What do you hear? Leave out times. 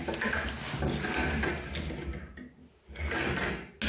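A hand-cranked metal meat grinder being handled and put together on a wooden table: irregular clatter of metal parts, sharp knocks and clicks, and scraping, with short pauses between bursts of handling.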